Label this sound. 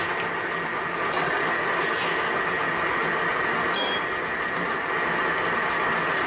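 lathe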